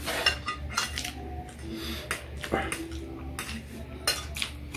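Scattered light clinks and scrapes against a metal serving tray as noodles are picked up from it, several sharp ticks a second or so apart.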